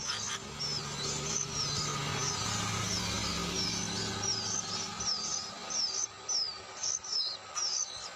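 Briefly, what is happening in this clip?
Sooty-headed bulbul nestlings begging.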